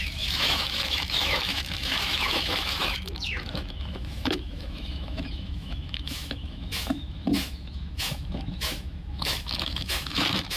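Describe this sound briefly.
Clear plastic bag crinkling and rustling as a toy tractor is unwrapped by hand.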